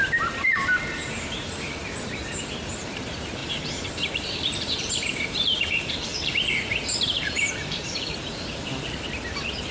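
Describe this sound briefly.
Wild birds singing and calling.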